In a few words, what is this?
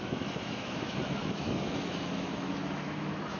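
freight train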